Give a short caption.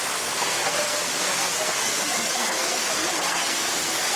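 Waterfall pouring into a rock pool: a steady, loud rush of falling water.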